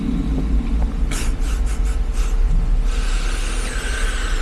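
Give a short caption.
A pause in a Quran recitation.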